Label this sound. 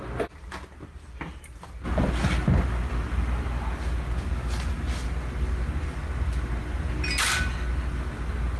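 camera shutter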